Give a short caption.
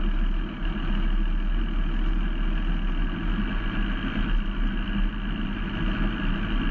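Outboard engine of an Allison Grand Sport speedboat running steadily at low speed close to the microphone.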